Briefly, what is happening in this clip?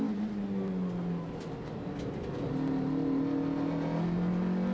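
VW Polo 6N 1.4 16V's four-cylinder petrol engine heard from inside the cabin on an autoslalom run, revving up and dropping back again and again as the car accelerates, lifts off and shifts.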